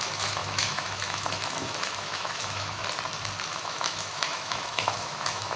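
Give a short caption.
Beaten egg frying with chopped vegetables on a hot tawa in oil and ghee, a steady sizzle with small crackles. It dies down gradually.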